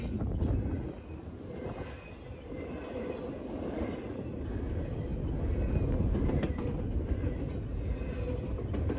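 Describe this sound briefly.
Double-stack intermodal container train of loaded well cars passing close by, with a loud, steady rumble and the wheels clicking over rail joints, plus brief high wheel squeals.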